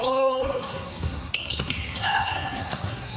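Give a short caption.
Basketball game in progress: the ball bouncing on a wooden court floor among players' footsteps, with players calling out to one another, all echoing in a large sports hall.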